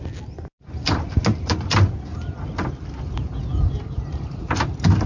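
Irregular sharp knocks and clacks as a cast net is handled on a small wooden fishing boat, with faint bird chirps behind.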